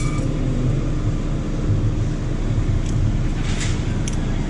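Steady low background rumble, with a few faint clicks from handling the syringe and damper.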